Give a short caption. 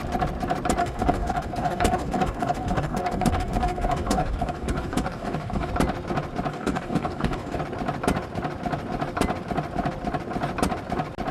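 Vintage Lister stationary engine running steadily, with a quick, regular beat of firing strokes.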